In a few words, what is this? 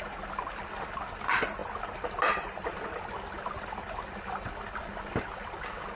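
knocks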